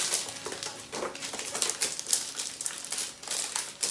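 Clear plastic wrapping on an action-figure box crinkling as it is handled, in irregular bursts of crackles.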